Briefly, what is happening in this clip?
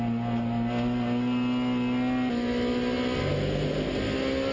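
Touring race car engine heard from inside the cabin at racing speed.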